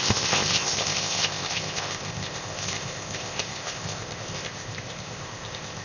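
Chopped onions sizzling and crackling in hot oil in a clay pot. The sound is loudest for the first second or so as the onions hit the oil, then settles into a steady sizzle.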